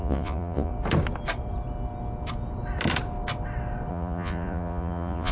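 Pendulum wall clock ticking, light ticks about three a second over a faint steady hum, with one louder swishing thud about two and a half seconds in.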